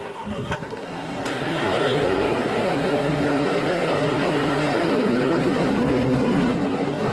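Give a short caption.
Caterpillar D6N bulldozer's diesel engine being started.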